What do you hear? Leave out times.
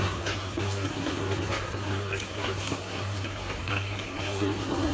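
A man eating with his hands at close range: quiet chewing and mouth sounds, with a few sharp smacks or clicks spread through, over a steady low hum.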